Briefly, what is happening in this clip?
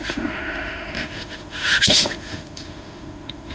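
Orange plastic scraper scraping and knocking against an Alfawise U20 print bed while prying at a stuck print, which will not come off.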